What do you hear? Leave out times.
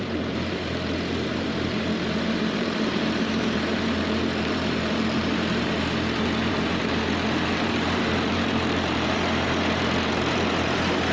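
1948 Ford 8N tractor's four-cylinder flathead engine running steadily while mowing, driving a PTO-powered finish mower.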